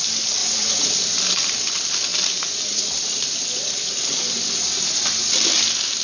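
Kitchen tap running steadily into a stainless steel sink. Near the end comes a louder crinkle of plastic bags being handled.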